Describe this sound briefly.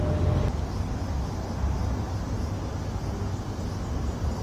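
Outdoor ambience: a steady low rumble.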